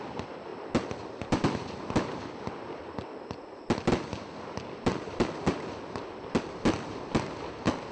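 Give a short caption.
A 168-shot 1.25-inch "Imperator" fireworks cake firing in sequence.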